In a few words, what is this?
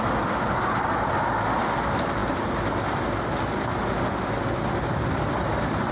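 rain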